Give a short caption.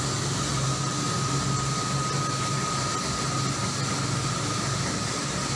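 Small drum coffee roaster running, with the stirring arms of its cooling tray sweeping roasted beans round in a steady rustling hiss over the machine's low motor hum and a steady high whine. The beans are at the cooling stage, just dropped from the drum.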